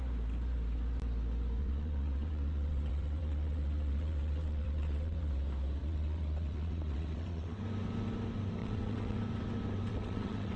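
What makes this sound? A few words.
jeep engine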